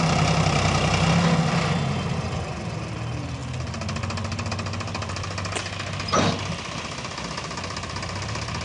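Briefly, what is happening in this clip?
Sonalika diesel tractor engine running steadily while its hydraulics tip a trolley of soil.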